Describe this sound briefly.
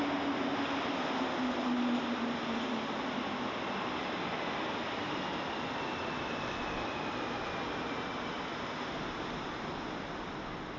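A Montreal Metro Azur train on rubber tyres pulling into a station. A rushing noise builds as it arrives, and a falling whine follows as it slows to a stop.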